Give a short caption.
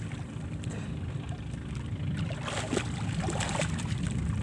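Sea water sloshing and splashing close to the microphone as swimmers move at the surface, over a low steady rumble.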